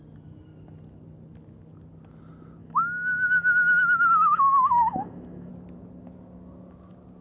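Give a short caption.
Imitated eastern screech-owl calls, sounded to draw owls into answering.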